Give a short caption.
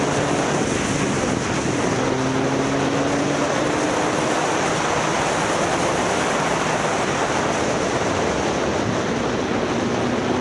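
Motorcycle riding along a road: a loud, steady rush of wind noise on the microphone, with the engine's note climbing in pitch several times as the bike accelerates.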